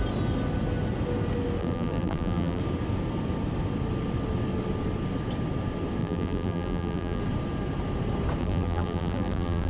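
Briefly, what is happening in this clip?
Airliner cabin noise as the jet rolls on the ground after landing: a steady low rumble with faint steady whining tones.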